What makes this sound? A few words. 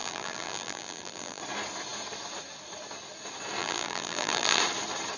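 ground spinner firework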